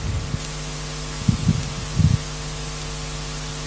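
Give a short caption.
Steady low electrical hum.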